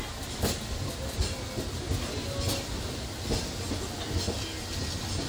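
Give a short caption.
The Peak Tram, a cable-hauled funicular car, running downhill on its rails, heard from inside the car: a steady low rumble broken by several sharp clicks and knocks.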